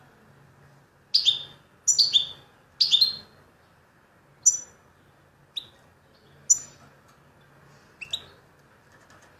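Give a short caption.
A caged songbird sings a brief loud trill.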